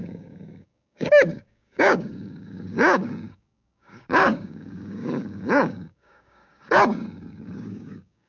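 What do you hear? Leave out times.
German Shepherd barking: about ten sharp barks at uneven intervals.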